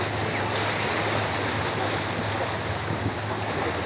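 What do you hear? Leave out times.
Car ferry under way on a river: the vessel's engine drones steadily low, over the rush of water along the hull, with wind buffeting the microphone in gusts.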